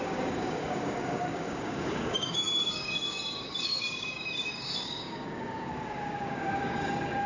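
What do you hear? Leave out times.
R68A subway train braking into a station and coming to a stop.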